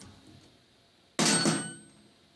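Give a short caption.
Steel tooling clinking and clanking against the lathe's tool post while a cutoff tool is fitted, a scatter of separate metal knocks.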